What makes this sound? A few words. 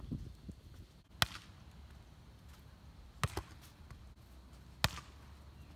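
volleyball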